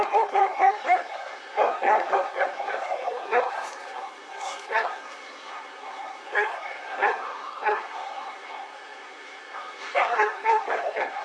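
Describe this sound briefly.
Several dogs barking and yelping in repeated bursts.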